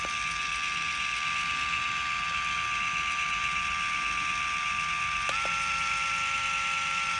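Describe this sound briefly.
Small electric motor of an automatic nail clipper starting up and running empty with a steady high whine.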